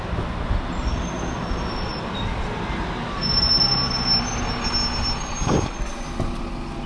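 Street traffic heard from an upstairs window: a low, steady rumble of engines, with a double-decker bus running past below. There is a faint high-pitched squeal in the middle and a single sharp knock about five seconds in.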